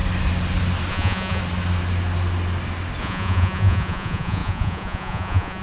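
Outdoor park ambience: a steady low rumble that eases off about four seconds in, with two brief high chirps from a small bird.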